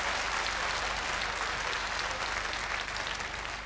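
Audience applause, a dense patter of many hands, fading away toward the end.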